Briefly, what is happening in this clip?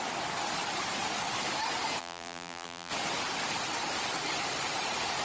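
Water rushing down a small waterfall cascade inside a stone tunnel: a steady, loud rush.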